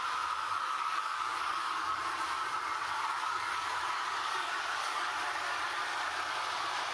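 H0-scale model Amtrak diesel passenger train running up a grade, giving a steady running noise with an even hum.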